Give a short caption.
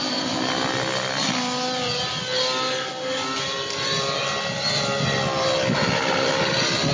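Align T-Rex 700 nitro RC helicopter in flight, its nitro engine and rotor running at full flying speed.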